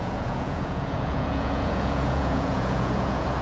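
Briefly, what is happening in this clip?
Highway traffic with heavy road-train trucks.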